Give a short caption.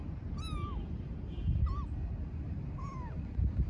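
A young kitten meows over and over, calling for its mother cat.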